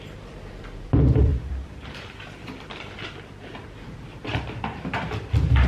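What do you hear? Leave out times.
Plastic jars of glitter and carded packs of glitter tubes being set down and handled on a table.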